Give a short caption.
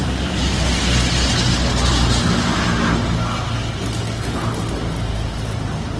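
Class 66 diesel-electric locomotives, with their two-stroke EMD twelve-cylinder engines, running with a steady low rumble as a container freight train rolls past.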